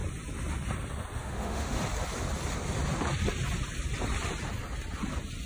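Wind buffeting the microphone over water rushing along the hull of a moving boat: a steady rough rush that cuts in suddenly just after the start.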